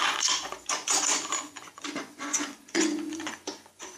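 Irregular metallic clinks and rattles as a Snapper rear-engine rider's chain case, with its roller chain and sprocket, is wiggled by hand back onto its shaft.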